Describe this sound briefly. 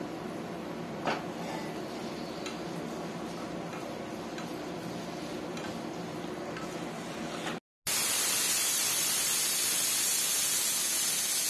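Cubed potatoes frying in oil in an aluminium kadai, stirred with a wooden spatula.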